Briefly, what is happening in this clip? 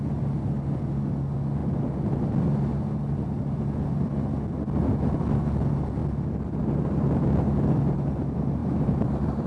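BMW R nineT's boxer twin engine running steadily at cruising speed, mixed with wind noise and the hiss of tyres on a rain-soaked road.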